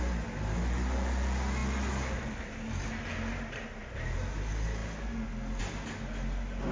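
Tractor-trailer's diesel engine running with a heavy low rumble, loudest for a second or two near the start.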